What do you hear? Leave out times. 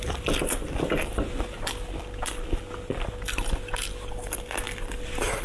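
Eating sounds: bites into glazed fried sausage and chewing, with many irregular crunchy clicks.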